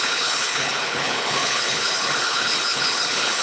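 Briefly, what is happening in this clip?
CNC laser cutting machine running: a steady, loud rushing hiss with thin high whines over it, like the assist gas and drives of a laser cutting steel sheet.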